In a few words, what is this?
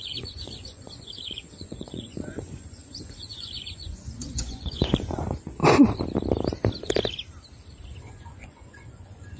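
bird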